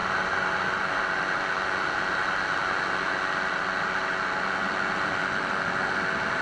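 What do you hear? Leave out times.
Microlight aircraft engine running steadily in flight, a constant drone of several even tones over a loud rush of airflow.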